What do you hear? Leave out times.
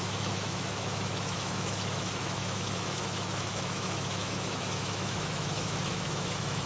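Steady rain falling, an even patter, with several steady low humming tones underneath: the binaural frequency tones mixed into the track.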